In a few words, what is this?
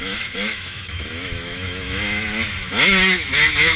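dirt bike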